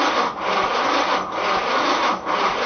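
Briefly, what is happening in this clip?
Willys L134 Go Devil four-cylinder engine cranked over by its starter motor without firing: spark plugs removed and ignition disconnected for a dry compression test. The cranking runs steadily.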